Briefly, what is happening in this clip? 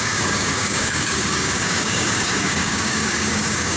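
Steady hissing roar of a gas burner flame under a street-cart wok, with a few light clicks of utensils.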